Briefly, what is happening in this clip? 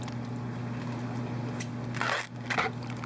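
Water splashing and sloshing as a plastic shipping bag of fish is emptied into a plastic bucket.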